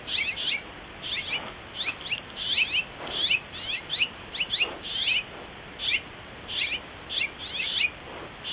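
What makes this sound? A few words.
birds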